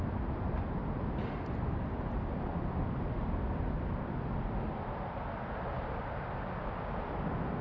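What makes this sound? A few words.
traffic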